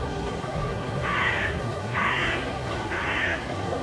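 A crow cawing three times, about a second apart, over a steady low background rumble.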